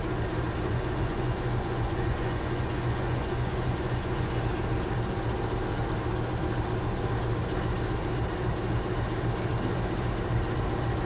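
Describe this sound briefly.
A CC206 diesel-electric locomotive's engine running steadily with a low, even hum.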